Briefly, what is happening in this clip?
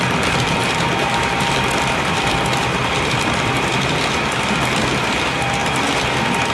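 Model freight train running along the track of a model railway layout: a steady, even rolling rattle of small wheels on rail with motor whir.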